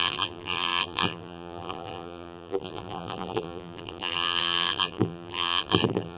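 Handling sounds from hot-glue crafting: scattered sharp clicks from a hot glue gun being worked and small stones knocked together on the tabletop, mixed with short rustles.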